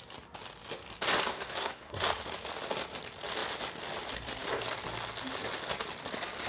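Clear plastic bag crinkling and rustling as hands open it and handle the drone accessory parts inside. It comes in irregular bursts, loudest about one and a half seconds in, then goes on as steadier rustling.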